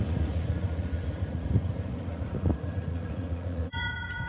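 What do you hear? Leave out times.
Diesel locomotives rumbling slowly past with a steady low engine throb.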